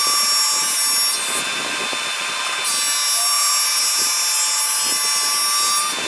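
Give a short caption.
SuperMax drum sander running with a steady whine, sanding a birch crotch slab flat as the conveyor feeds it under the drum.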